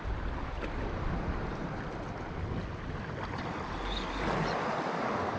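Sea washing against rocks at the water's edge, with wind on the microphone; the wash swells louder about four seconds in.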